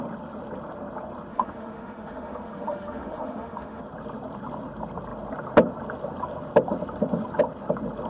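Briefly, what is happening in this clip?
Water rushing along and slapping against the hull of a Sigma 8 metre sailing yacht under way, heard from on board.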